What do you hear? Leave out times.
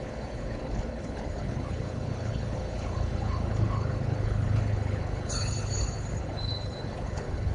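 Continuous conveyor deep fryer running: its stainless mesh conveyor belt and drive grinding and rattling steadily.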